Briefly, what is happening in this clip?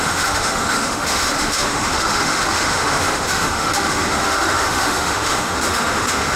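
Tram running on rails.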